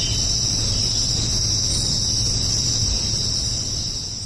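Steady, high-pitched chorus of forest insects with a faint low rumble beneath; it fades near the end.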